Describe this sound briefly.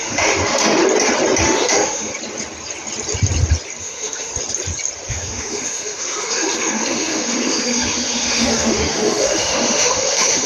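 Wind buffeting the microphone: an irregular rushing noise with uneven low rumbles.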